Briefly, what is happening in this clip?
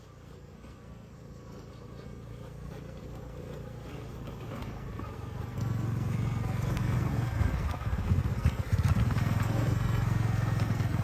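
Honda scooter's single-cylinder engine approaching, getting steadily louder.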